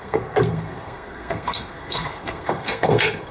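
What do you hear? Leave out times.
Front cover shroud of a Tecumseh HM80 small engine being worked loose and pulled off by hand: a string of irregular clicks, knocks and rattles as it shifts against the engine.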